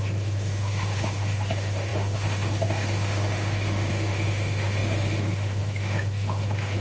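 Kitchen tap running steadily into a sink, the stream splashing over a whole small tuna and the hands rinsing it.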